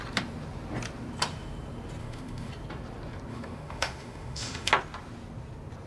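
Light clicks and knocks of an office chair as a man pulls it out and sits down, in the first second and a half. About four and a half seconds in there is a short rustle, then a sharper click.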